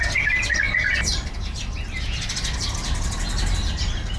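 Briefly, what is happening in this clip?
A flock of small songbirds chirping and calling together.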